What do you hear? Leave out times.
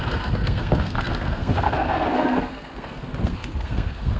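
Enduro mountain bike descending a dirt trail at speed: wind buffeting the microphone over the tyres' rumble and the frame's constant rattling and knocking.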